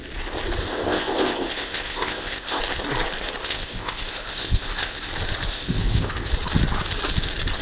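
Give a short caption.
Mountain bike ridden over packed snow: the tyres crunch and rumble on the snow.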